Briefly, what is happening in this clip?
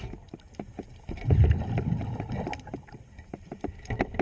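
A diver breathing underwater through a regulator: a short hissing inhale.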